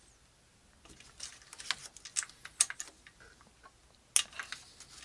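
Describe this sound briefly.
Hand tools clicking on the bolts of a BMW K1600 engine's cam chain tensioner as they are loosened.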